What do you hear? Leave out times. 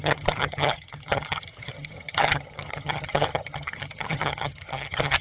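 Water sloshing and gurgling against a waterproof action camera, with many irregular knocks and crackles.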